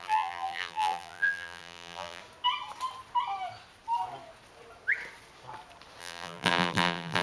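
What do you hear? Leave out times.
Belgian Malinois puppy whining and yelping in many short, high cries that rise and fall, over and over.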